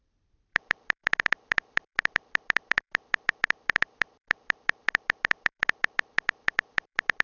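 On-screen keyboard tap sounds of a texting app: a fast, irregular run of short clicking ticks, one per typed letter, starting about half a second in. A brief high blip comes at the very start.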